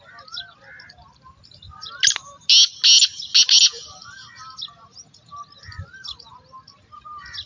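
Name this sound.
black francolin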